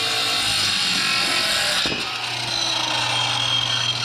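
Corded circular saw cutting through a pressure-treated pine deck board. The cut ends about two seconds in, and the saw then winds down with a faint falling whine.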